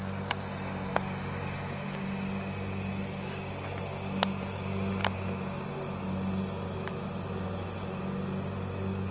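Steady low motor hum, with several sharp clicks scattered through it.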